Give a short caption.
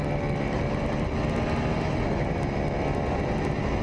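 Suzuki SV650 race bike's V-twin engine heard onboard at racing speed, with heavy wind rush.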